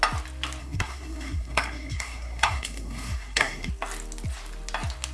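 A wooden spatula scraping and stirring whole cumin seeds, black peppercorns and dried red chillies in ghee in a hot nonstick pan, about two strokes a second, over a light sizzle as the spices roast.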